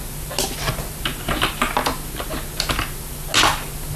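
Computer keyboard keys tapped at an irregular pace while a line of code is deleted, with one louder key strike about three and a half seconds in.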